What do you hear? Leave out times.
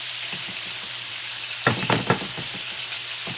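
Chicken pieces frying in oil in a cast-iron skillet.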